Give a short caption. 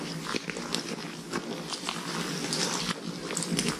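Pack goats chewing and tearing at plants close to the microphone: a steady run of crunching, crackling clicks.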